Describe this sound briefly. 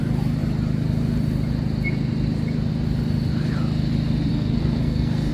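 An engine idling, a low, even hum that holds steady throughout.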